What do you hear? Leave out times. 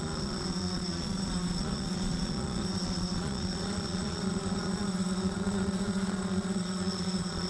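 FPV multirotor's electric motors and propellers heard from its onboard camera in flight: a loud, steady whine.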